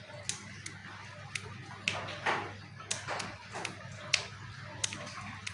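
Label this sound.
rocker switch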